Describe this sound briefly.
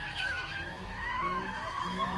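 A car spinning donuts: its tyres squeal without a break in a wavering pitch over its engine running hard.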